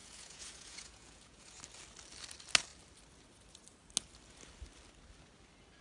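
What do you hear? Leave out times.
Grass, moss and low plants rustling and crackling as a hand parts the vegetation.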